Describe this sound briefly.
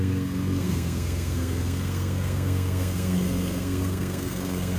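Petrol grass-cutting machine's engine running steadily as grass is cut.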